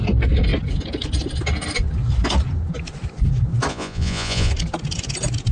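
Small metal hardware being handled: irregular clicks and light rattles of number 8 screws and nuts as they are fitted by hand to fasten a laser nozzle head to its carriage plate, a couple of sharper clicks among them, over a low handling rumble.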